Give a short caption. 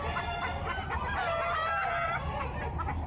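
A flock of chickens clucking, with crowing among the many overlapping calls throughout.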